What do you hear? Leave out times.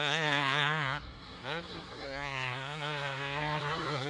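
Two-stroke motocross bikes racing, several engines at once revving up and down as they accelerate and shift, over a steady low hum.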